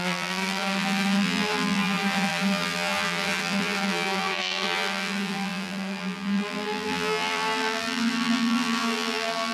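Electric palm sander switched on and spinning up to speed, then running with a steady hum while its sandpaper is pressed against a plastered wall.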